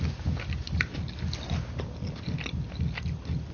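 Close-miked chewing of a mouthful of lamb biryani, mouth closed, at about three chews a second, with occasional small wet mouth clicks.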